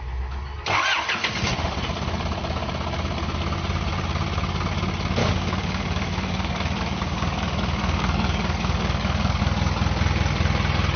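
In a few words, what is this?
diesel engine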